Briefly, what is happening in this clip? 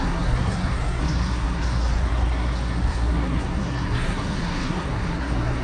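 Steady city street traffic: cars and delivery vans driving past, with engine hum.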